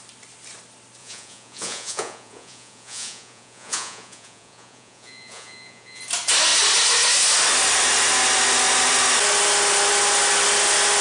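A 2000 Mercedes-Benz C230's supercharged four-cylinder engine is started about six and a half seconds in and then runs loud and steady at idle. Before it starts there are a few light knocks and a short beep.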